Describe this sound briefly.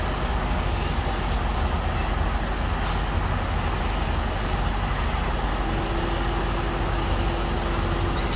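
Steady outdoor rumble of road traffic.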